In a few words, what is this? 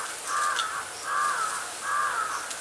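bird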